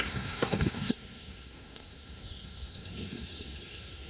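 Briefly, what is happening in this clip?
Vegetables sizzling in a hot cast-iron pan as they are stirred, with scattered clicks and scrapes of a utensil against the pan.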